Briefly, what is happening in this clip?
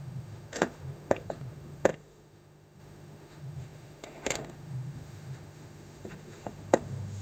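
Small sharp clicks and taps, about seven spread out, as miniature plastic toy food pieces are picked up and set down on a plastic plate.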